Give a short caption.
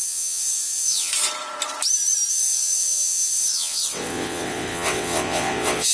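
Small steel parts handled quietly on a steel table.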